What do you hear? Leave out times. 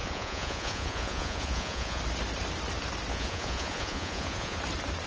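Steady rain shower, an even hiss of pattering drops.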